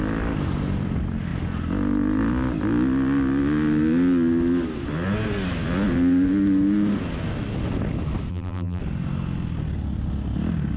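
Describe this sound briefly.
Motocross bike engine under hard throttle, revving up through the gears again and again, with short drops where the throttle is rolled off.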